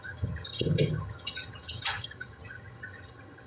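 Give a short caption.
Light metallic ticks and clicks from feeler gauge blades and a piston ring against a steel cylinder liner, as the ring's end gap is checked for wear.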